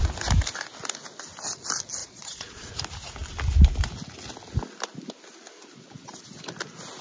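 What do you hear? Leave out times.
A metal spoon stirring and scraping ground beef in a stainless steel skillet over a campfire, with quick clicks and taps of spoon on pan and a brief metallic ring, over a light sizzle.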